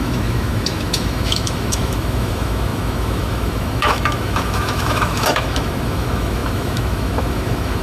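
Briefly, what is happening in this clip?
Irregular sharp metallic clinks and taps of hand tools and steel bolts while transmission bell-housing bolts are started, over a steady low hum.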